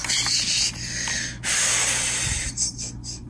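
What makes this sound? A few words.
mouth sound effect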